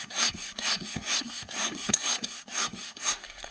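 A utensil scraping and stirring food in a frying pan on a portable gas stove, in quick back-and-forth strokes of about four a second that stop shortly before the end.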